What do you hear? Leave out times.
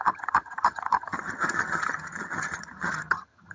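Metal spoon stirring quickly in a bowl, scraping and clinking against its sides in a rapid clatter.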